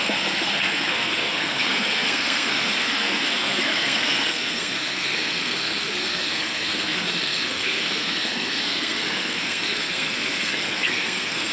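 Steady rush of water flowing in a small stream, with a faint steady high whine above it.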